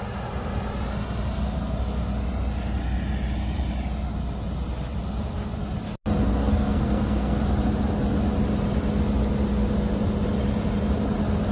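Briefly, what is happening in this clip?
Fendt Ideal 9 combine harvester running while it picks up and threshes a barley swath.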